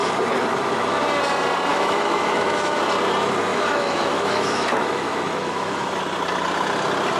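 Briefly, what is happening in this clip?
New Holland L425 skid steer's four-cylinder Wisconsin engine running steadily just after a choked cold start, with a couple of sharp clicks.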